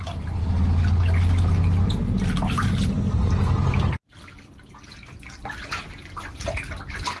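Water sloshing and dripping as a baby monkey is washed by hand in a metal basin, with scattered small splashes. A steady low hum runs under the first half. The sound breaks off abruptly twice.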